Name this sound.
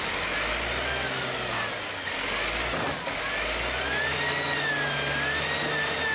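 garbage truck engine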